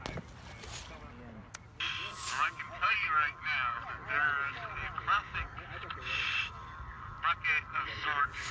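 A helmeted diver's voice coming through the speaker of a surface dive-communications box, tinny, narrow and garbled, from about two seconds in until near the end. A steady low hum runs underneath.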